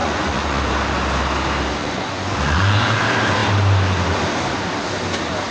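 A motor vehicle engine running nearby over street traffic noise, a steady low hum that swells louder about two and a half to three and a half seconds in.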